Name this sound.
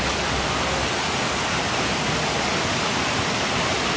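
waterfall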